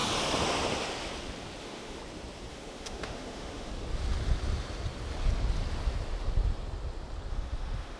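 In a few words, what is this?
ocean waves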